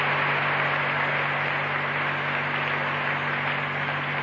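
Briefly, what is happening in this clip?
Steady hiss over a low mains hum from the recording and sound system, with no other event standing out.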